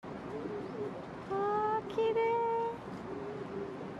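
Domestic pigeons cooing softly, with two loud, steady, flat tones about halfway through, one after the other, the second a little higher and longer.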